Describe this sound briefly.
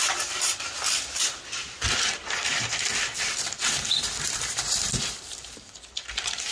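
Parchment paper rustling and crinkling in quick bursts as a sheet is handled and pressed into a metal baking tray.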